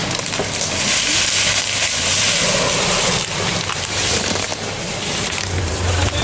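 Branches and brush cracking and snapping under an off-road vehicle, with its engine running low underneath and growing a little louder near the end.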